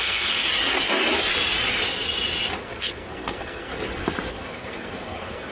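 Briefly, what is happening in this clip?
Garden hose spray nozzle jetting water onto a crate of lava rock.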